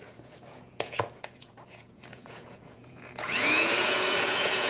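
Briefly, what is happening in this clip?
Electric hand mixer shredding cooked chicken in a bowl.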